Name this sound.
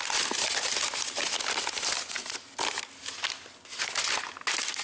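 paper napkins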